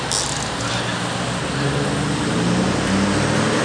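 Road traffic: a motor vehicle's engine running low as it passes, a little louder in the second half.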